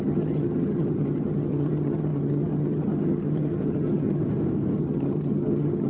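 Steady, low engine and airflow noise inside the cabin of a Boeing 737-700 in flight, its two CFM56 engines running.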